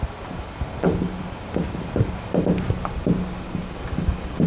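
Dry-erase marker writing on a whiteboard: a string of short, faint strokes and scrapes, a few a second, as words are written out.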